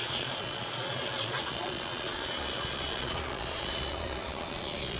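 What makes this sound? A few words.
tattoo machine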